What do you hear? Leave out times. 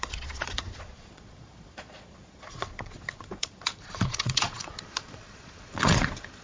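Light plastic clicks and taps from handling a Sony WM-GX822 cassette Walkman: its hinged battery door being worked and its buttons pressed.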